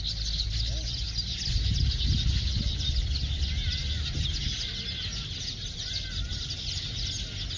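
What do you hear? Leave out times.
A nesting colony of weaverbirds chattering, many birds calling at once in a dense, steady mass of high chirps, with a low rumble underneath.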